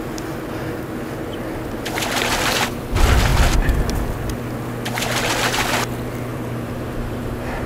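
Hooked smallmouth bass splashing at the water's surface by the rocks in three short bursts, over a faint steady low hum.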